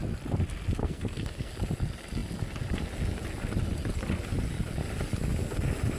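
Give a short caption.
Mountain bike being ridden over a rough trail, heard through wind noise on the microphone: a steady low rumble with frequent knocks and rattles from the bike.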